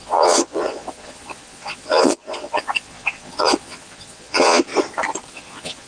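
Sauce-coated zhajiang noodles slurped into the mouth in four loud, short slurps, with small wet chewing clicks between them.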